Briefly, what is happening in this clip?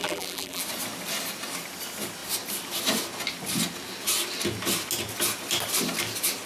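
Hand screwdriver turning a tiny screw into a chrome towel-radiator wall bracket: a run of faint, irregular clicks and scrapes of metal on metal.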